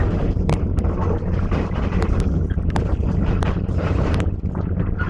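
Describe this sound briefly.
A commuter train running, heard from inside a passenger car: a loud, steady low rumble with frequent sharp knocks and rattles from the wheels and the car body.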